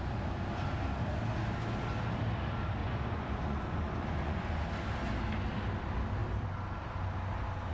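Heavy diesel engines running steadily, a continuous low rumble of a wheel loader and a concrete mixer truck.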